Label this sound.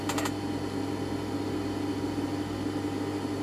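sewing machine motor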